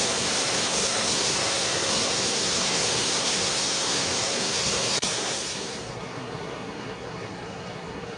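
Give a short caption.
Waterfall and rapids in full spring flood: a loud, steady rush of whitewater.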